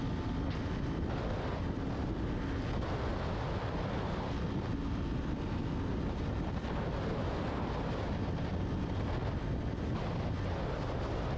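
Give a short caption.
Kawasaki 400 naked bike riding at speed: a steady engine drone and road noise under heavy wind rushing over the microphone.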